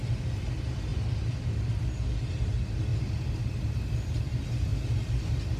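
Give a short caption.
Freight train of tank cars rolling past: a steady low rumble.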